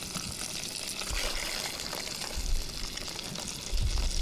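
Brook trout and potato slices sizzling in melted butter in a pan on a camp stove: a steady crackling hiss with scattered small pops.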